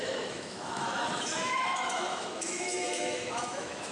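A basketball bounced on a gym's hardwood court during play, the bounces echoing in the large hall, with players' voices calling out.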